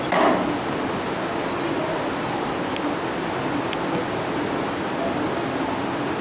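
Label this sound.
knock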